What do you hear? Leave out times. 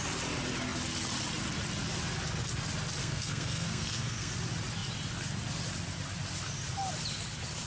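Steady low outdoor rumble.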